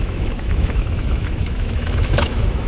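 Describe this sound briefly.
Mountain bike descending a dirt singletrack trail.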